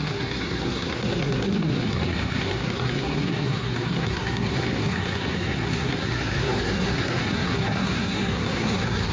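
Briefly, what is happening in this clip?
Massey Ferguson 375 tractor's four-cylinder diesel engine running steadily as it pulls an implement across a field.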